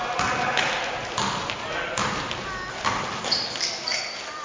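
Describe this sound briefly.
A basketball game in an echoing gym: the ball bouncing on the court floor, sneakers squeaking, and players calling out to each other.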